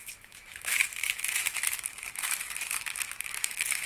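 Clear plastic banknote sleeves crinkling and crackling as hands handle old paper banknotes in them, busier from about a second in.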